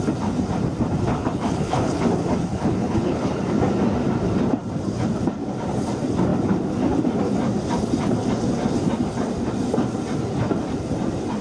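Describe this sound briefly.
Steam-hauled heritage train running, heard from an open carriage window: wheels clattering over the rail joints under a steady rush and hiss of steam and moving air.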